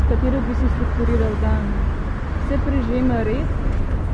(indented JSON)
{
  "title": "čopova cesta, ljubljana - street reading-fragment 4",
  "date": "2013-06-07 19:09:00",
  "description": "this sonorous fragment is part of Sitting by the window, on a white chair. Karl Liebknecht Straße 11, Berlin, collection of 18 \"on site\" textual fragments ... Ljubljana variation\nSecret listening to Eurydice 10, as part of Public reading 10",
  "latitude": "46.05",
  "longitude": "14.50",
  "altitude": "310",
  "timezone": "Europe/Ljubljana"
}